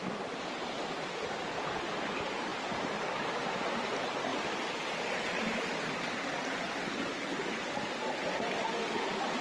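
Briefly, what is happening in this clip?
A shallow rocky stream running steadily over stones.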